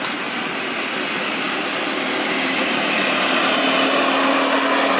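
A motor vehicle passing, its engine hum and road noise growing louder and loudest near the end.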